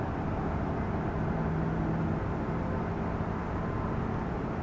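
Steady low rumble of distant road traffic, with a faint engine hum.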